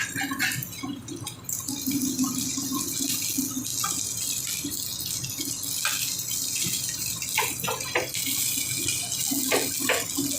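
Bitter gourd slices shallow-frying in oil on a flat tava: a faint steady sizzle that grows stronger about two seconds in, with a few sharp clicks and scrapes of a metal spatula against the pan as the slices are turned.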